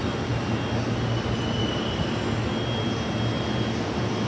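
Steady rumble of a train running by, with a faint high whine above it.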